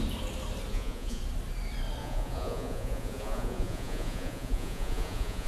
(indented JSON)
{
  "title": "vancouver, davie street, roundhouse community centre",
  "description": "watersounds in the restroom, footsteps and door, in the hallway of the building\nsoundmap international\nsocial ambiences/ listen to the people - in & outdoor nearfield recordings",
  "latitude": "49.27",
  "longitude": "-123.12",
  "altitude": "2",
  "timezone": "GMT+1"
}